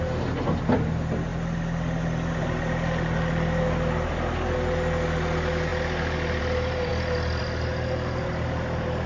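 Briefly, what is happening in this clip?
2019 Bobcat S70 skid-steer loader's small three-cylinder Kubota diesel running steadily as the machine drives and works its bucket.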